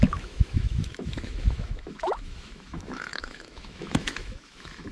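Shallow river water splashing and sloshing around hands holding a brown trout at the surface as it is released, with irregular knocks and splashes.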